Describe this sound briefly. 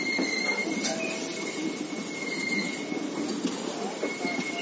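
Passenger train's steel wheels squealing as it rounds a curve, a high-pitched squeal that comes and goes in several stretches over a steady rumble. Occasional sharp clacks of wheels passing over rail joints punctuate it. Heard from aboard the train.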